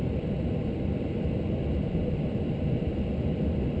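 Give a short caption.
Cockpit noise of an Airbus A319 taxiing: a steady low rumble from the engines and airframe, with a faint whine above it.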